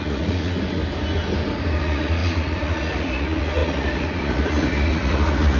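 Loaded three-bay covered hopper cars of a potash unit train rolling past at speed: a steady, heavy low rumble of steel wheels on rail.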